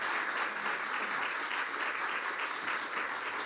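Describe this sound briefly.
Audience applauding.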